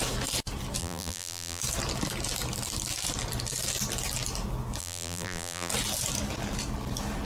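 Soft rustling and handling noise as hands cradle and gently turn a person's head on a treatment table, over a faint steady low hum.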